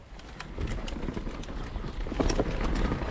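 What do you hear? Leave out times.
Downhill mountain bike riding a rough trail: wind buffeting the microphone, tyres on dirt and the chain and frame rattling over bumps.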